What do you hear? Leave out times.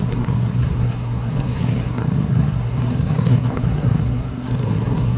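Mother cat purring steadily while nursing her week-old kittens.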